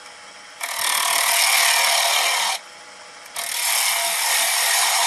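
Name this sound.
wood lathe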